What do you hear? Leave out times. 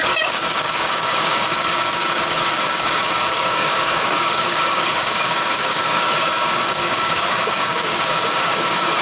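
Hand sanding of a truck's painted body panel with sandpaper: a steady scratchy rubbing hiss that stops briefly now and then.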